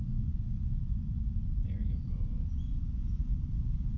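Steady low rumble of a car's engine and road noise heard from inside the cabin as the car creeps forward in slow traffic.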